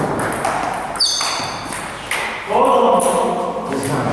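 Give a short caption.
Table tennis rallies: the ball clicking off the table and the paddles in quick back-and-forth strokes, with a few short high squeaks from shoes on the hall floor.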